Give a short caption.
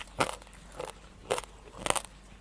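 Close-miked chewing of raw rice-field crab and fresh vegetables.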